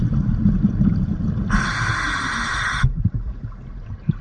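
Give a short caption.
Scuba diver breathing through a regulator underwater.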